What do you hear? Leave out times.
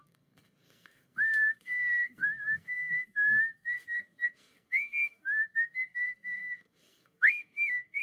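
A man whistling a tune through pursed lips, one clear note at a time, in phrases broken by short pauses.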